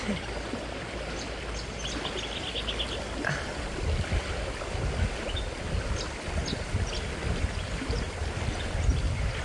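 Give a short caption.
Outdoor ambience: a low, uneven rumble on the phone's microphone that swells and fades.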